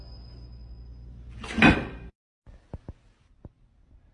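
A low steady hum, then a single loud knock with a short ring about two seconds in. After that come only a few faint clicks.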